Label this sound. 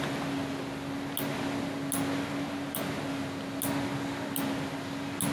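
computer mouse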